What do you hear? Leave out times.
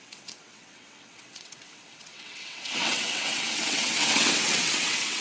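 Homemade bamboo-tube firework with a sugar and oxidizer fuel burning: a steady hiss with a few small crackles.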